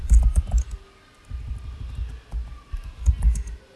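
Computer keyboard being typed on: a slow, uneven run of key clicks with dull low thuds, pausing briefly about a second in.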